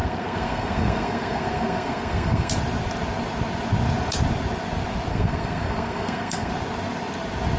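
Plastic arms of a JJRC H49 SOL foldable mini drone being folded in by hand, with three sharp clicks as arms snap into their folded position, over a steady background hum.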